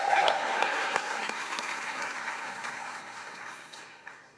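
Audience applause with a brief cheer at the start, fading away over about four seconds.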